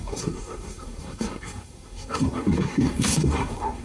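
A Siberian husky and an Alaskan malamute playing, with dog panting and soft play noises. It is faint at first and busier in the second half, with a sharp click about three seconds in.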